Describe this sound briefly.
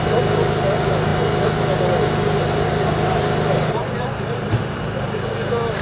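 Steady engine hum of idling emergency vehicles, with rescuers' voices in the background.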